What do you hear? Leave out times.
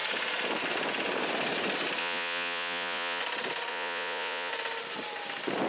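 Site dumper's Deutz diesel engine running, its pitch rising and falling a little.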